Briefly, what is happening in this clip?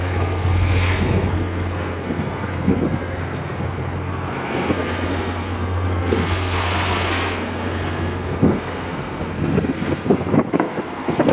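A boat's engine running with a steady low hum, under wind buffeting the microphone and waves washing at sea.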